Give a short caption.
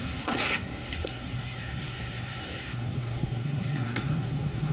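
A metal ladle clinks and scrapes against an aluminium wok and a metal plate as stir fry is served.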